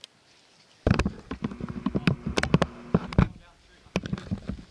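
Dense crackling, crunching and knocking of someone moving quickly through dry leaves and brush, with handling knocks on the camera, starting about a second in. A low buzz joins it for a second or two.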